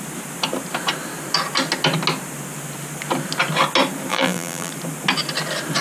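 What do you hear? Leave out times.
Spanner working the nut onto a BSA A70L motorcycle mainstand's pivot bolt: short runs of quick metallic clicks, over and over, as the nut is turned up to its shoulder.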